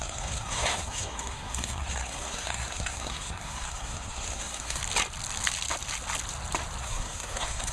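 Garden hose spraying a jet of water across grass: a steady splashing hiss, broken by a few short splashes.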